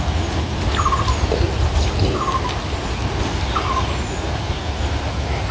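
A bird calling over and over, a short falling note repeated about every one and a half seconds, over a steady low rumble.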